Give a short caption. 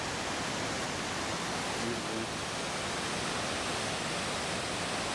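Waterfall on the Linville River pouring over rock ledges into a pool, a loud, steady rush of falling water.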